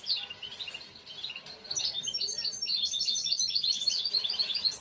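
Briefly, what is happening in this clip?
European goldfinches chirping.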